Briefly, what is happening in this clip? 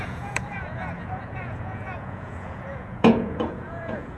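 Distant shouts and calls of lacrosse players and coaches across the field over a steady low outdoor rumble.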